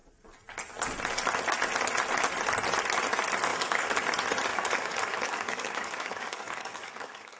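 Audience applauding at the close of a talk: dense clapping that builds up about half a second in, holds steady, then fades and cuts off near the end.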